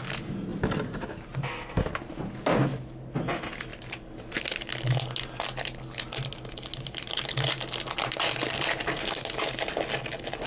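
Foil wrappers of Panini Prizm trading-card packs crinkling in the hands, in irregular crackles that grow busier in the second half, as a pack is handled and torn open.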